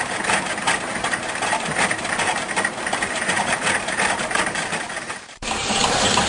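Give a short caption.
Two home-built Meccano Stirling engines, each with a graphite piston in a glass cylinder, running one after the other. First comes a quiet, rapid ticking and rattling.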